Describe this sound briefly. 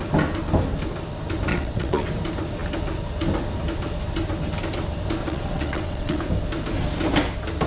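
Lely A5 milking robot at work attaching teat cups.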